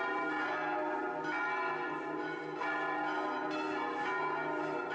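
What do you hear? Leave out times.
Five swinging bronze church bells from the cathedral's electrified six-bell ring in E-flat, all but the fourth bell, pealing together in a full solemn 'distesa'. Their strokes overlap densely and ring on without a break.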